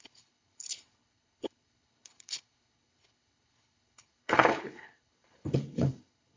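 Light metallic clicks of a hex key working a scope-ring screw, then several louder metal clunks and knocks, strongest near the end, as the scope in its mount is set onto the rifle's rail.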